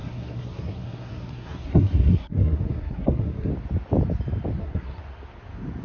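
Wind buffeting a phone microphone outdoors: a low rumble with irregular gusts and thumps, loudest from about one and a half seconds in.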